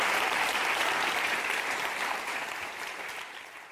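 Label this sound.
audience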